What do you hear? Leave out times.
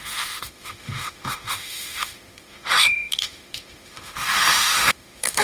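Paper and sticker handling: dry rustling and peeling of paper and sticker sheets in two longer stretches, with many short taps and clicks of metal tweezers pressing stickers onto a paper page.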